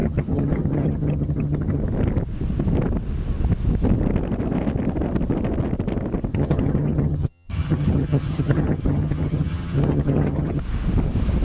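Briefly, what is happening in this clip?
Loud wind buffeting the microphone.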